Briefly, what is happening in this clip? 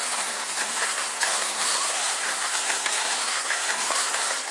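Empty grain hopper cars of a freight train rolling past, with a steady hiss of wheels on rail and wheels clicking over the rail joints.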